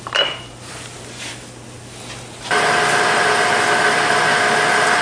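Two sharp metal clinks as the 5C collet block holding the flange is set down in the milling-machine vise, the second with a brief ring. Nearly two and a half seconds in, the Wells Index milling machine's spindle starts a steady running sound with several even tones as a twist drill bores a shallow spanner-pin hole into the flange.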